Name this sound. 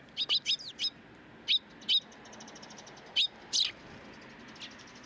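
sparrow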